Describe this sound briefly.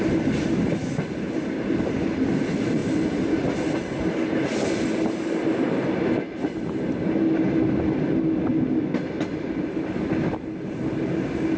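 Commuter train carriage running along the track, heard from its window: a steady rumble with the wheels clicking over rail joints, and a steady tone that comes and goes.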